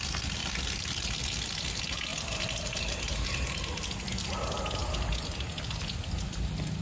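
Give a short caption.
Foam fizzing and hissing as a model volcano erupts.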